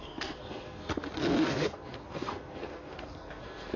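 Zip being run along to join two PLCE rucksack side pouches together: a few small clicks, then one loud zipping pull lasting about half a second, around one and a half seconds in.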